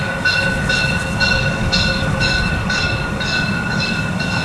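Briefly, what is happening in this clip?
Narrow-gauge steam locomotive hauling a short train of coaches, running at a distance as it approaches.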